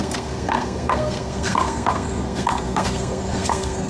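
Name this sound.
handball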